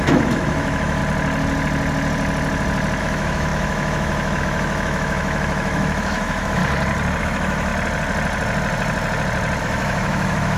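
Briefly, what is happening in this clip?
Branson 3510i compact tractor's diesel engine running steadily.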